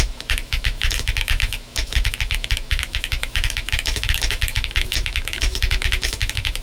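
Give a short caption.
Continuous typing on a Cidoo V65, an aluminium gasket-mount 65% mechanical keyboard with Quark Matte linear switches and Cherry-profile PBT dye-sub keycaps: a dense stream of keystrokes broken by a few brief pauses.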